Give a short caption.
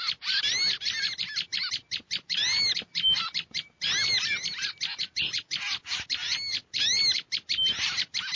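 Bird-lure call recording mixing agitated prenjak lumut calls with kancilan bakau (mangrove whistler) and sogon (sunbird) calls.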